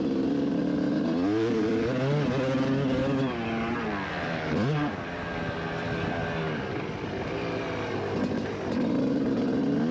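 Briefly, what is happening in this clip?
Suzuki RM250 two-stroke motocross bike engine, heard from on board, revving up and falling back again and again as it is ridden hard round the track.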